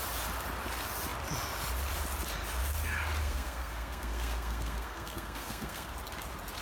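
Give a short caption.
Footsteps in snow, a run of soft irregular steps, over a low rumble on the phone's microphone.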